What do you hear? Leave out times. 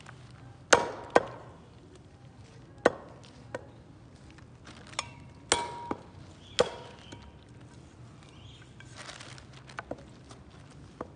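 Cleaver chopping goat leg meat and bone on a round wooden chopping block.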